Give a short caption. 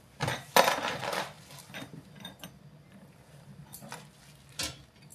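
Dishes and metal utensils clinking and clattering off and on.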